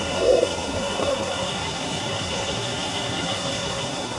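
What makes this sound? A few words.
animal call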